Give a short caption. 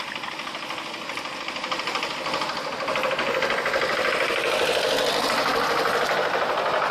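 Shallow muddy water splashing and sloshing as people wade through it and scoop with buckets.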